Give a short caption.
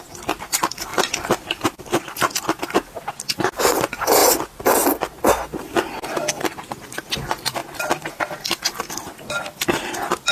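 Close-up eating sounds of thick noodles in broth: short, irregular slurps and wet chewing, with clicking mouth sounds between them and a few longer, louder slurps.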